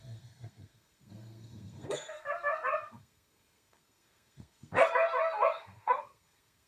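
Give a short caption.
Sleeping, dreaming Staffordshire bull terrier: snoring breaths.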